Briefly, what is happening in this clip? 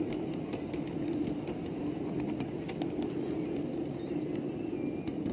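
Ride-on miniature railway train running on its track: a steady rumble of the wheels on the rails, with occasional clicks.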